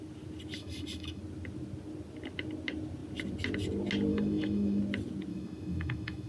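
Small knife cutting through orange segments on a miniature wooden cutting board: faint scraping and a scatter of soft clicks and ticks from the blade meeting the board, busiest about three and a half seconds in.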